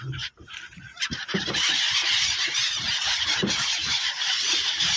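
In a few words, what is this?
gull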